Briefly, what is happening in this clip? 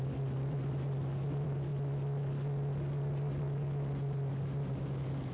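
Inboard engine of a wooden Garwood runabout running at speed, a steady low drone that holds one pitch, over the rush of water off the hull.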